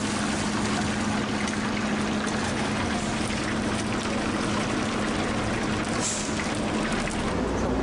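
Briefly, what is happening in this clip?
Steady street-stall background noise.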